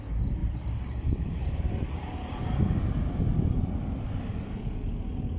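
Road traffic passing close: a small hatchback goes by, then a pickup truck drives past and pulls away, its engine loudest about two and a half seconds in, over a steady low rumble of traffic.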